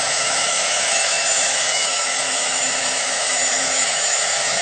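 Angle grinder running steadily as it cuts through metal pipe, throwing sparks.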